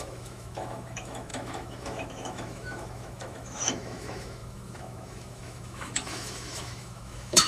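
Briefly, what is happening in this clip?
Metal lathe running down after drilling.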